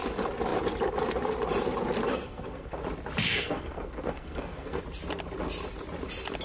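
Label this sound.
stream water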